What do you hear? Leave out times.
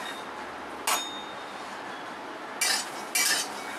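Flat steel spatula scraping and clanking against a kadhai as it stirs fresh beans being dry-roasted. About a dozen sharp metallic strokes come in irregular bunches, some leaving a brief ring.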